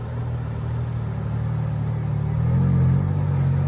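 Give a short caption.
Off-road vehicle engines revving hard while driving through deep water.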